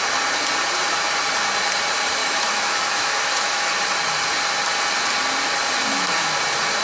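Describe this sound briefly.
Steady background hiss with a few faint, scattered clicks of a screwdriver working the Torx screws on a server processor module's copper heatsink.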